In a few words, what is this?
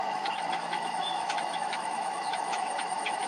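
clicks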